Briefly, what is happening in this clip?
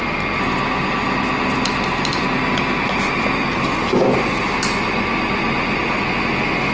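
Steady electrical hum and hiss of workshop room tone, with faint light clicks of small metal parts.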